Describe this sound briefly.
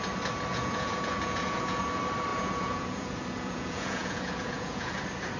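Industrial horizontal baler running with a steady hydraulic hum and whine.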